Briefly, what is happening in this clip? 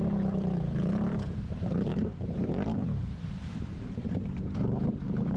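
ATV engine revving hard in repeated surges while the machine is stuck in a deep mud hole, its spinning wheels churning and throwing mud.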